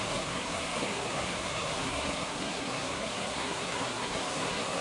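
Ocean surf breaking and whitewater rushing up the shore, a steady, unbroken rush of water noise.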